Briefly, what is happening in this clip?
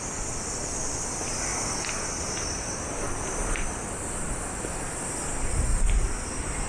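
Insects trilling steadily in a high, shrill band over a loud rushing background noise that swells and fades.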